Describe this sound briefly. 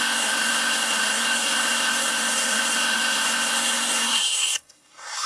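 Sieg X2.7L mini milling machine running with a steady high whine, fly-cutting the face of a steel block.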